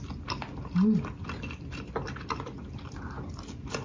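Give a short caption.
Close-up chewing and biting of boiled pork hock meat: irregular mouth clicks and smacks.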